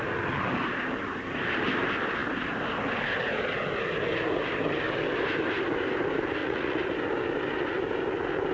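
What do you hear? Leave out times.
Handley Page Victor jet bomber flying past, its engines making a steady jet roar.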